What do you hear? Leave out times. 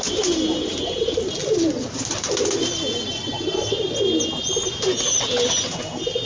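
Domestic pigeons cooing, many low coos overlapping without a break.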